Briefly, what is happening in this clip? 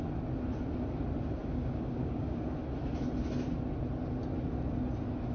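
City bus running at speed on the road, heard from inside at the front: a steady drone of engine and tyre rumble with a low hum.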